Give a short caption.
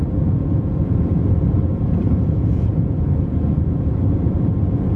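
Steady cabin noise inside an Airbus A321 in flight: a loud, even rumble of the engines and airflow, with a faint steady hum running through it.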